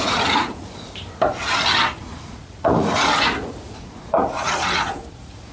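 Chalk drawn firmly across a blackboard in four long scraping strokes, each starting with a sharp tap of the chalk and coming about one and a half seconds apart.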